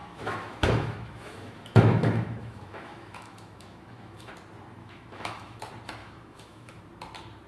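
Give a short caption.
Rustling and soft knocks as quilt fabric is handled and smoothed by hand on a padded pressing board.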